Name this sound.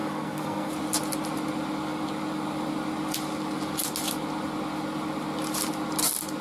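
packing tape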